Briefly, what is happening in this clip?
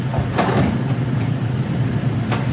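Sheet-metal bottom panels of a refrigerated display case being slid and set back into place, giving scattered scrapes and knocks, over the steady hum of the case's running evaporator fans.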